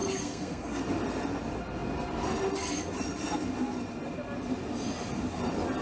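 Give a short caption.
ICE 3 (class 403) high-speed train rolling slowly past on station track, a steady rumble of wheels and running gear.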